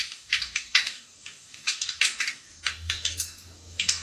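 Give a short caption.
Steel spoon stirring and scraping cooked green gram in an aluminium pressure cooker, with quick sharp clicks against the pot.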